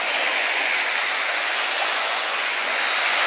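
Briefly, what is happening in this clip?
Small waves washing onto the beach, the surf hiss swelling and easing as each wave comes in and draws back.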